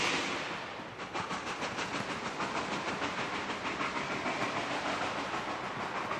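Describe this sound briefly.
Passenger coaches of a train rolling past on curved track, their wheels clicking over the rail joints.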